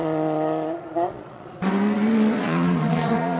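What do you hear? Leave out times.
Honda Civic VTi rally car's four-cylinder engine at high revs on a stage, the pitch climbing and dropping back again and again through gear changes.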